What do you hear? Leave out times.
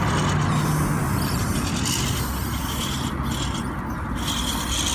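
Electric motor and drivetrain of a 1/18-scale RC rock crawler whining at crawl speed.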